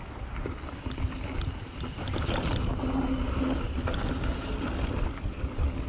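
Mountain bike being ridden on a sandy forest trail: wind rumbling on the action camera's microphone over the rolling tyres, with scattered knocks and rattles as the bike goes over bumps.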